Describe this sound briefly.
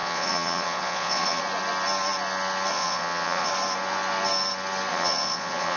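Automatic key-making machine running, its spindles giving a steady multi-tone whine.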